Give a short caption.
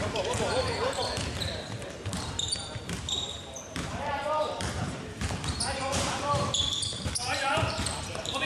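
Basketball bouncing on a wooden gym floor during play, among the voices of players and spectators talking and calling out, in the echo of a large indoor sports hall.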